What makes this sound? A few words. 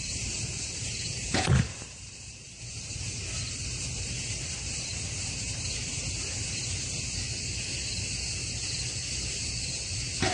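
arrow impact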